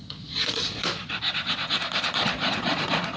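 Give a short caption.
Knife blade scraping and cutting through a cardboard box's tape and flaps, with cardboard and packing paper rustling as the flaps are pulled open, and a few sharp clicks along the way.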